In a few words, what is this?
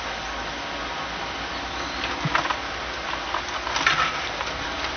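knife on cutting board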